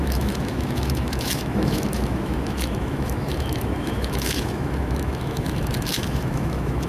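Ballpoint pen writing figures on paper: scattered short scratches and taps of the pen tip over a low steady hum.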